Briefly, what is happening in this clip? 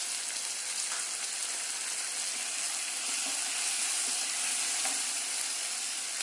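Onions and green capsicum sizzling in a nonstick frying pan over a high flame, as soy sauce is spooned in and stirred through with a spatula. There is a steady hiss, with a few light clicks of utensils on the pan.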